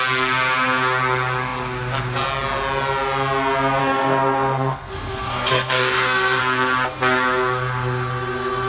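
Truck air horns blowing in long, overlapping blasts, several tones sounding together like a chord, with a few brief breaks, as trucks drive past.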